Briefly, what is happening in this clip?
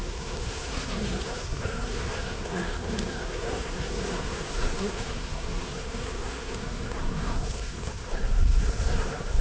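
Honey bees buzzing close by at the hive entrance, several at once, their pitch rising and falling as they fly in and out.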